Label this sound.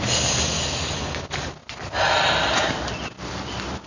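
breathing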